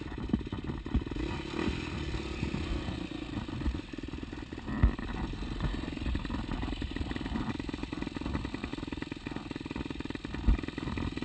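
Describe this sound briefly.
Dirt bike engine running while the bike is ridden along a rough dirt trail.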